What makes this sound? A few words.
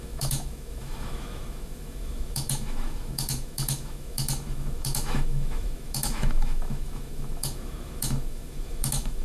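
computer mouse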